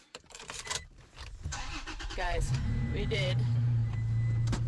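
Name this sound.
truck engine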